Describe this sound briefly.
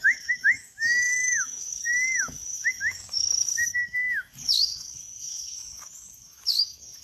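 Eurasian skylark nestlings begging: a continuous high, thin calling, broken by quick downward flicks.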